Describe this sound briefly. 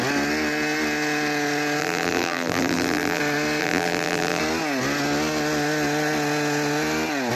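Stihl chainsaw at full throttle cutting lengthwise along a log.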